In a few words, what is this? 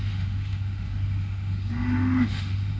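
cow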